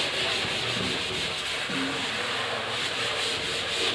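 Chalkboard eraser rubbed across a green chalkboard, wiping off chalk writing: a steady, scratchy rubbing.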